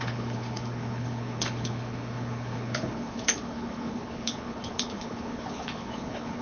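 Light clicks and clinks of kitchen utensils against a glass mixing bowl, scattered and faint, the sharpest about three and a half seconds in. A low steady hum runs under the first three seconds and then stops.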